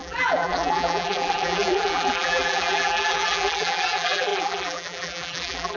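Radio-controlled racing boat's motor at full throttle on a drag run: a sudden high-pitched engine note that drops in pitch as the boat passes close, then holds a steady high whine for about four seconds and fades.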